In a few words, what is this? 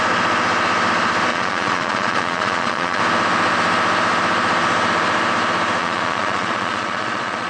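diesel locomotive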